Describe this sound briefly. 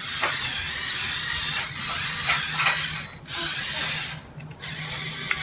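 Small electric motors and plastic gearing of a remote-controlled Lego Technic Volvo L350F wheel loader whirring steadily as it drives and works its bucket arm, with scattered gear clicks. The motors stop briefly a few times.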